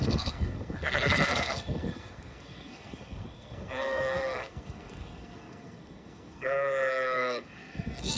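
Zwartbles sheep bleating, with two long, clear bleats about three and a half and six and a half seconds in, over a low rumble of wind on the microphone.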